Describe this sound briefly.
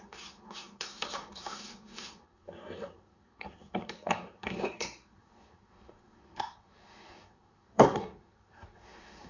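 Freshly ground coffee tipped and tapped from a grinder's lid through a funnel into a ceramic jar, a dense patter of rattles and scrapes.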